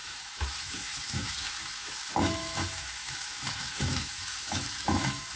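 A kitchen knife chopping carrot on a plastic cutting board: a string of uneven knocks, two of them with a short ringing tone, over a steady sizzling hiss of frying.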